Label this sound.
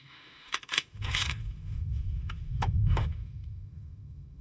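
rifle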